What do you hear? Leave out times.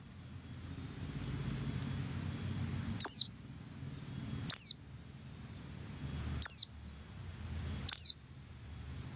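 White-eye (pleci, buxtoni type) giving its double call.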